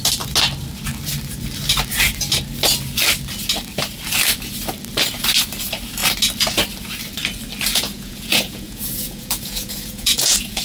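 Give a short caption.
Handling noises from working on bicycle tyres and inner tubes: scattered clicks, taps and rustles.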